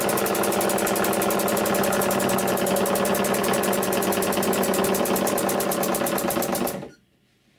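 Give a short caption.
Homemade oscillating engine running fast and steady on compressed air while driving a small electricity generator, a rapid even mechanical chatter with air exhaust.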